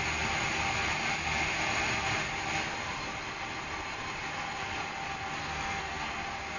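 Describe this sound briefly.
Vertical band sawmill running steadily, its blade sawing lengthwise through a large log fed past it on the carriage.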